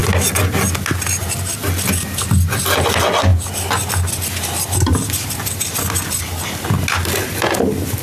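Kitchen objects being scraped and rubbed, a rasping sound broken by scattered clicks and knocks.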